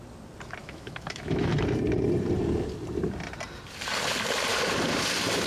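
A low rumble for a couple of seconds, then loud splashing and thrashing in shallow water among reeds from about three and a half seconds in.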